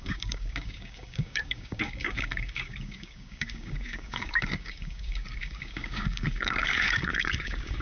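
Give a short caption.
Water noise picked up underwater by a GoPro in its housing: a steady low rumble and scattered sharp clicks and knocks.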